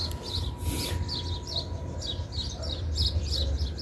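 A bird chirping: faint, short repeated chirps, about two or three a second.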